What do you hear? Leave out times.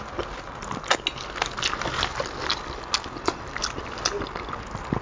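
A person biting and chewing glazed braised pork hock, with many irregular short bites and mouth smacks.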